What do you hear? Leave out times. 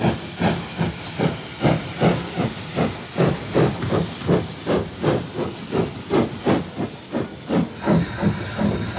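Steam locomotive GNR Stirling Single No. 1 working a train.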